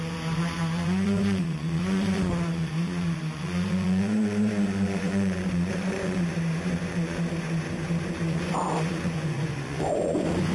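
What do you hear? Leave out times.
A scratch-built tricopter's motors and propellers humming, heard from its onboard camera. The pitch wavers up and down with throttle changes, with a few quick surges.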